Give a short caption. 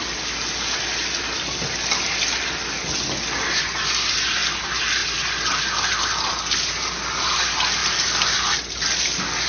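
Water spraying from a hand-held hose nozzle onto a long-haired dog's wet coat and splashing in a grooming tub: a steady hiss that breaks off briefly a few times as the spray is shut off and moved.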